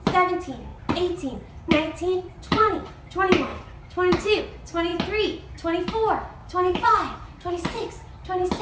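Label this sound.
woman's voice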